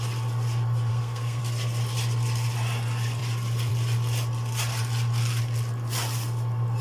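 A steady low hum from a running machine, unchanging throughout, with a few faint clicks and rustles of things being handled.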